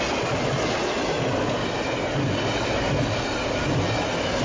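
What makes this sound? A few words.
freight train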